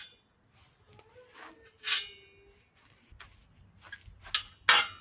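Metal clinks and knocks from tools and bracket hardware being handled, a few separate sharp strikes, the loudest near the end ringing briefly.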